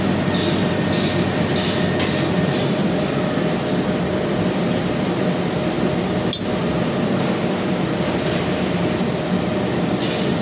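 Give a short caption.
CNC fiber laser cutting machine cutting sheet steel.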